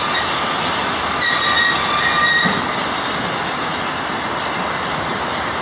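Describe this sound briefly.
Steam locomotive and wagon rolling slowly on curved track, the wheel flanges squealing in short high bursts several times over a steady rumble.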